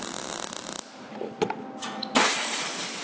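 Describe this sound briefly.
MIG welder arc crackling and hissing as it tacks a sheet-steel patch panel into a tractor fender, with the voltage just turned down a little after blowing a hole through the thin metal.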